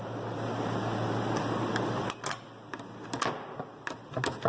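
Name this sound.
cabinet latch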